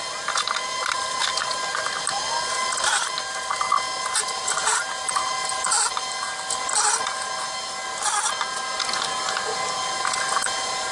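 Light clicks, knocks and short scrapes of a metal doweling jig and a plywood panel being handled and positioned. Under them runs a faint steady whine.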